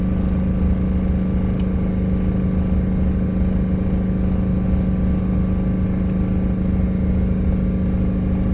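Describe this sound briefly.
Bus engine running steadily, a constant hum with low rumble, driving the air compressor while the air tanks build pressure.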